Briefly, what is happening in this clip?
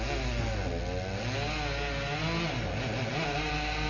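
Chainsaw revving up and down over and over.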